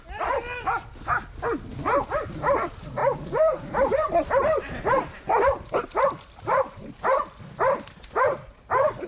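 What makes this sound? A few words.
dog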